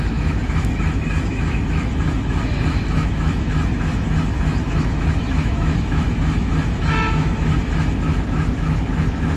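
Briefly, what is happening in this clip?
Express train running, heard aboard an ICF passenger coach hauled by a WDG3A ALCO diesel locomotive: a steady low rumble of wheels on rails and engine that slowly grows louder.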